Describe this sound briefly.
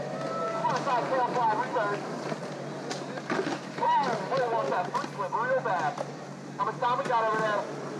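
Skateboards rolling and clacking on concrete, with several sharp board impacts, under people talking and calling out across the skatepark.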